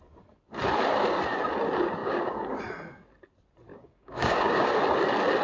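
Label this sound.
turntable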